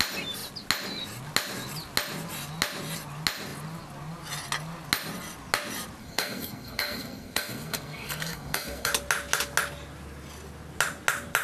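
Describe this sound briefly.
Hand hammer forging a red-hot steel knife blade on a small steel anvil.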